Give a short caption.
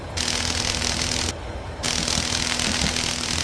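Steady rattling, crackling noise over a constant buzz.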